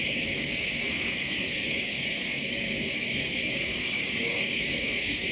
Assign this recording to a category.
Soundscapes > Nature